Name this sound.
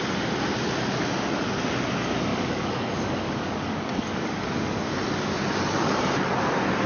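traffic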